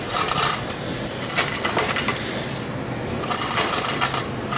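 Wooden rolling pin rolled and pressed back and forth over pieces of brittle crunch bar on a hard worktop, crushing them with a dense crackling, clicking and scraping of small shards.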